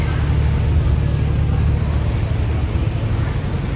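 Steady low rumble of a passenger ferry's engine, with wind and water noise over it.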